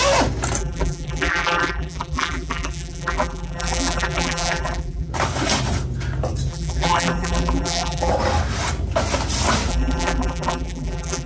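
Zippers on a backpack's fabric compartments being pulled in several separate strokes, with rubbing and rustling of the bag's fabric as items are packed and the bag is closed.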